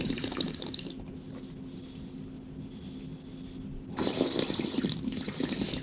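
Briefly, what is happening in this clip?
Red wine being sipped and slurped in the mouth during tasting, air drawn through the liquid in a few short spells of airy, wet noise, with a brief one and a few small ticks later on.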